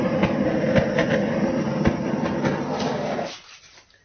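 Handheld butane torch flame hissing steadily as it is passed over wet acrylic paint to raise cells, then shut off about three and a half seconds in.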